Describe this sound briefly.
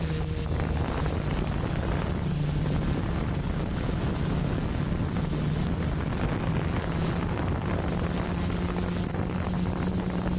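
Quadcopter's electric motors and propellers hovering, heard from the camera on board.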